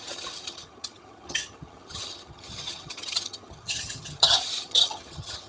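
Hands scooping and scraping rock-salted bitter gourd slices across a stainless steel plate, in irregular rustling, scraping bursts with light clinks against the metal.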